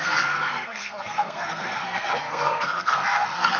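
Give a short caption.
A flock of domestic geese, brown Chinese geese among them, honking continuously, with many calls overlapping.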